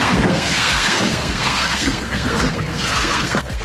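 Wind buffeting the microphone over water rushing and splashing along the hull of a fishing kayak under power through choppy waves: a loud, steady rush with a low rumble beneath.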